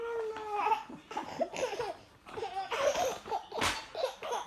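Baby laughing: a held, pitched vocal sound at the start, then giggles in short, quick bursts. About four seconds in, one sharp slap of a hand striking the paper of a magazine page.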